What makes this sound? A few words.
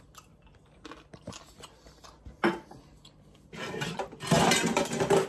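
dishes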